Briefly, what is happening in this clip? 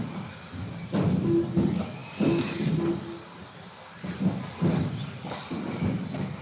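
Electric two-wheel-drive RC racing buggies running on a carpet track: the high whine of their motors rising and falling as they accelerate and brake.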